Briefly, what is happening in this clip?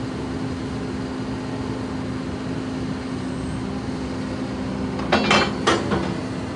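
Caterpillar MH3022 wheeled material handler running steadily as its upper structure swings.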